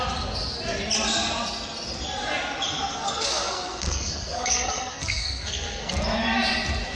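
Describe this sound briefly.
Basketball bouncing on a hardwood gym floor, with players' voices ringing out in a large, echoing gymnasium.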